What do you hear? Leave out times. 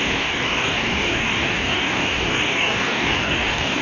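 Steady rushing of a waterfall pouring into a creek pool.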